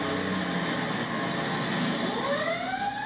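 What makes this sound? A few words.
siren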